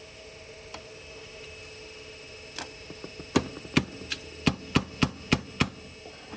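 Hammer tapping a small pin punch to drive a seized pin out of a PCC streetcar brush holder: a run of about eight sharp metal-on-metal blows at roughly three a second, then a quick pair of blows near the end. A steady hum runs underneath.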